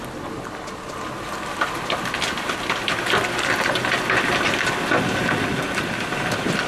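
Tandem-axle trailer tires rolling slowly over grit and small stones, with many small crackles and pops that thicken from about one and a half seconds in as the tires scrub sideways through a turn.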